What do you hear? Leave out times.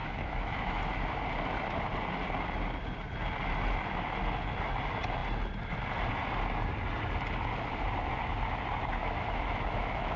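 Steady wind rush on the camera microphone mixed with tyres rolling over packed snow as an e-bike rides along a groomed snow trail. A thin, steady whine runs through it.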